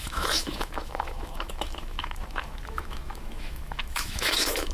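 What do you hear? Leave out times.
A person biting and chewing food with a crunch: a run of small crackly clicks.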